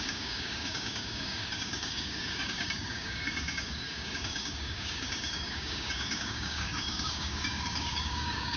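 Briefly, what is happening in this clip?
Coal hopper cars of a CSX freight train rolling past at a grade crossing, with a steady rumble and the clickety-clack of wheels over the rail joints.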